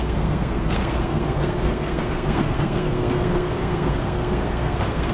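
Steady low rumble of wheels rolling over a concrete path, with a faint steady hum and scattered light clicks and rattles.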